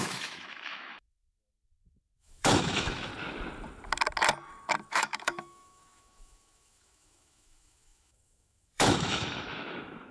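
.308 Winchester bolt-action rifle fired twice, about six seconds apart, each shot a sharp report with a long echoing tail. Between the shots come several quick metallic clicks of the bolt being cycled. Just after the start there is a shorter, quieter report that cuts off abruptly.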